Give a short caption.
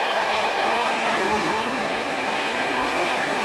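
Diesel freight locomotive passing close with a train of hopper wagons.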